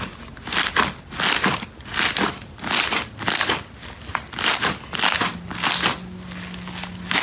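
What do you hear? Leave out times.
Hands pressing, squeezing and kneading slime.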